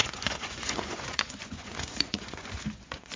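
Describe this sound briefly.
Reformed gym chalk blocks crushed and crumbled between bare hands: dense, crisp crunching in bouts with short pauses, along with soft powdery squeaks and rustles as the loose chalk is squeezed and rubbed in the palms.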